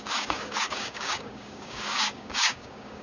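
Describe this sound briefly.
A hand rubbing strips of tape down flat onto a painted canvas.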